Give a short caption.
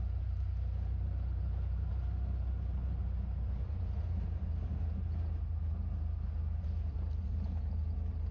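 Steady low rumble of a vehicle driving along a road, heard from inside the moving vehicle.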